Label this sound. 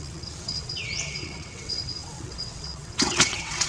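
splash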